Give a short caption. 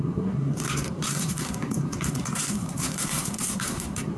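Shiba Inu gnawing at the face of a knitted sock toy.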